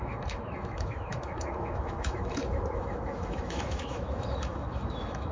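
Plastic wrapping and bubble wrap rustling and crinkling as a doll is lifted out of a cardboard box, with a few sharp crackles. Birds chirp faintly in the background.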